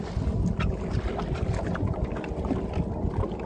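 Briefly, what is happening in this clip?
Wind buffeting the microphone over water, with splashing as a hooked redfish thrashes at the surface beside the boat and is lifted out by hand; a few sharp splashes stand out.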